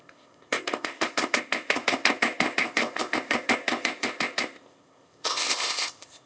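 Plastic wrappers of individually wrapped cheese slices being handled: a fast, even run of rustling strokes, about eight a second, for some four seconds, then a short crinkle of plastic near the end.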